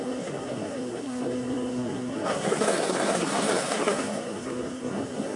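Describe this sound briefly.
Industrial lockstitch sewing machine stitching piping onto a shirt neckline: a steady motor hum.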